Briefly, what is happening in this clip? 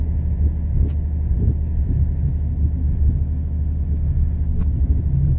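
Locomotive running along the track, heard from the cab: a steady low rumble of engine and wheels on rail, with a couple of brief sharp clicks.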